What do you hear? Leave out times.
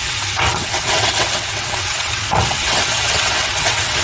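Diced onion frying in hot oil in a nonstick frying pan.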